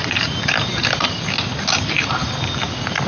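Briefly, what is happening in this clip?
A domestic cat crunching dry kibble: an irregular run of small, crisp crunches as it chews.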